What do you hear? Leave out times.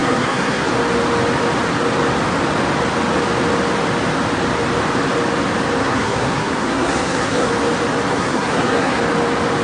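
Car wash tunnel equipment running: a steady, loud rush from the spinning cloth brushes and sprays over a constant machine hum.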